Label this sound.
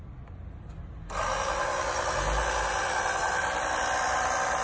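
fluid pump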